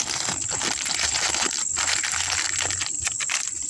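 Thin black plastic bag crinkling and rustling as it is folded and wrapped around a branch by hand, with many small crackles that die down near the end.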